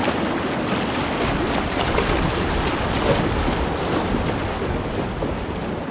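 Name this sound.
ocean waves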